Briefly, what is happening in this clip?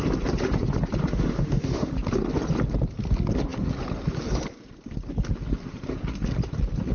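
Wind buffeting the microphone and a mountain bike rattling over a rough rock-and-dirt trail at speed, with frequent knocks as the wheels hit rocks.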